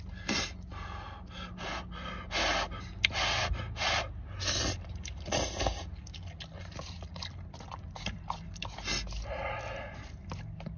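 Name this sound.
eating noodles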